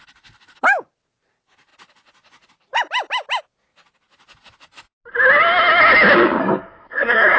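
A dog gives one short yelp about a second in, then four quick yips around three seconds in. A horse then whinnies twice, two long calls with a wavering pitch, louder than the dog.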